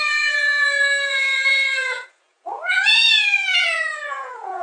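Domestic cat yowling: one long drawn-out meow held at a nearly steady pitch for about two seconds, then, after a brief break, a second call that rises and slowly slides down, turning upward again near the end.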